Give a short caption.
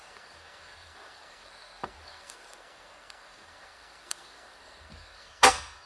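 Claw hammer nailing at the corner joint of a rough-sawn timber frame.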